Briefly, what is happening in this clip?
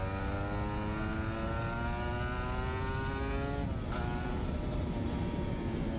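Motorcycle engine pulling hard through the gears.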